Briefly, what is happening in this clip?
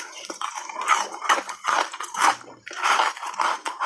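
Close-miked crunching and chewing of reshaped ice coated in matcha powder: dense, rapid crackling bites, broken by two brief pauses.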